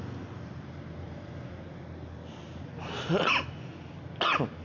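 A man coughs twice while smoking a cigarette: a longer cough about three seconds in and a short sharp one a second later. A steady low hum runs underneath.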